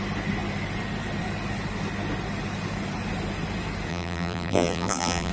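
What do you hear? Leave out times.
Rotary silk screen printing machine running with a steady mechanical hum and a faint high whine.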